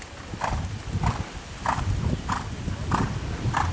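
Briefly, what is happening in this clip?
Ridden horse trotting on a sand arena.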